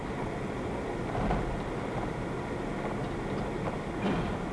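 Steady, loud rumble of a semi-truck driving on a snowy highway, heard from inside the cab: engine and road noise, with a slight swell about three seconds in.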